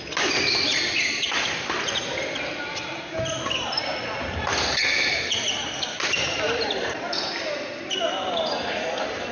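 Badminton doubles rally on a hardwood gym court: sharp racket strikes on the shuttlecock at irregular intervals, with sneakers squeaking on the floor, echoing in a large hall with voices in the background.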